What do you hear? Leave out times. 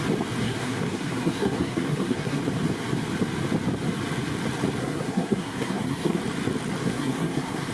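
Cessna 172's engine and propeller droning steadily, heard from inside the cabin.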